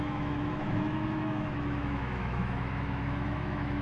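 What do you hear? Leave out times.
McCormick G135 Max tractor's diesel engine running steadily under ploughing load, heard from inside the cab: a constant drone whose pitch wavers slightly.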